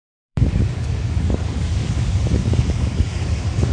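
Wind buffeting the microphone on an open beach: a low, uneven, gusting rumble that cuts in about half a second in.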